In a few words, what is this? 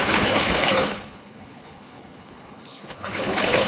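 sewing machine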